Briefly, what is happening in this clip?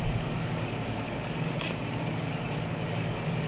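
Steady low hum of running machinery.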